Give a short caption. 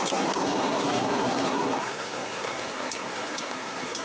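Steady rushing of flowing river water.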